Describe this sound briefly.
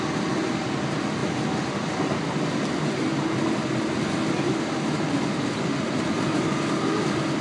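Interior of a Class 323 electric multiple unit running at speed.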